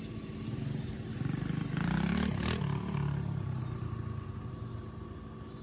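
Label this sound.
truck engine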